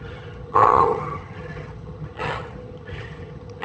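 A man blows out one hard "whew" breath about a second in, then takes a couple of fainter breaths, straining through an isometric hold halfway up a band-assisted pull-up.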